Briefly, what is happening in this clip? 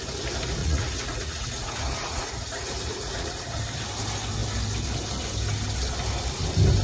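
Gasoline pouring from a plastic gas can into a Honda XR250's plastic fuel tank, a faint steady trickle as the tank fills.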